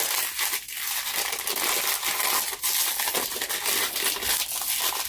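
Foil wrapper crinkling and rustling in the hands as it is peeled off a small toy figure, in an irregular run of crackles that cuts off abruptly near the end.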